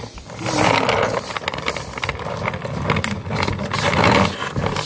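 Plastic toy car pushed across a wooden floor, its wheels rolling and rattling with many fine clicks, loudest about a second in and again about four seconds in.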